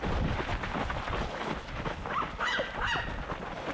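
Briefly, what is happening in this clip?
A runner's footsteps and body-worn camera movement noise.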